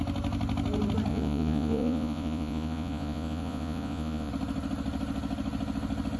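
Engine of a historic working narrowboat running slowly under way, with a steady, even beat.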